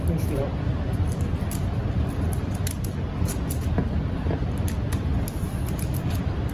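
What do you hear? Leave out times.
Masking tape being pulled off the roll in short, noisy rips.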